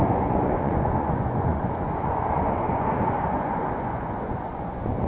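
Steady low rumble of wind buffeting the microphone of a bike-mounted camera while cycling, mixed with road traffic noise.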